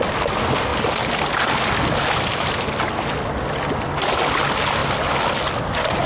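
Hooked Chinook salmon thrashing and splashing at the surface beside the boat as it is netted, in bursts about half a second in and again from about three and a half seconds in.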